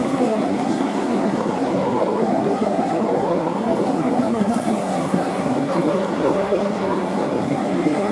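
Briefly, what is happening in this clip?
Long freight train of tank wagons rolling past on the rails, a steady loud noise of wheels and wagons.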